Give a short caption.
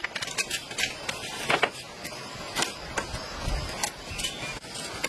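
Thin split-bamboo strips clicking and rattling against the ribs of a bamboo frame as they are woven in and out, a quick, irregular run of light taps.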